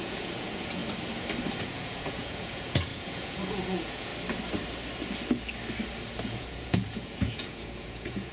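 Footsteps and irregular knocks and rattles as someone walks down a Superliner railcar's interior stairs into the lower level, over a steady low hum.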